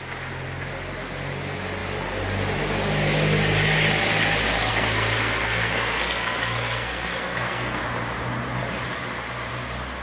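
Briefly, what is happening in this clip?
A car driving past on the wet road.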